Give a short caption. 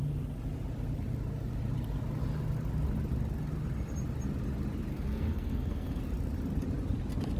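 Road vehicle noise while riding along a city avenue: a steady low engine hum that shifts in pitch.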